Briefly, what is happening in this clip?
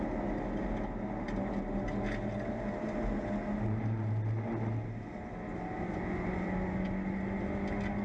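In-car sound of a Mazda MX-5 race car's four-cylinder engine running hard on track, with wind and road noise in the open cockpit and steady, loud throughout.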